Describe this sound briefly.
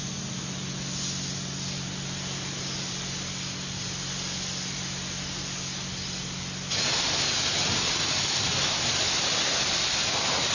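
Steady machine hum from the car wash equipment.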